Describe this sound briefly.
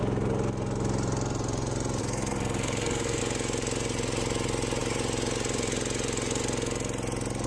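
Small single-cylinder petrol engine driving a river boat, running steadily under load with an even, loud drone and a strong low hum.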